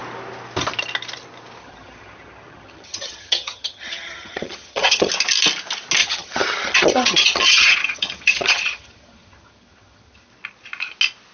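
Clinking and clattering of small hard objects being handled: a dense run of sharp clicks in the middle, then a few last clicks near the end.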